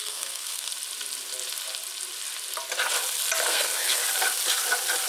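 Diced potatoes, corn and beans sizzling in a stainless steel pan. About two and a half seconds in they are stirred and scraped around the pan, and the sizzling grows louder and busier.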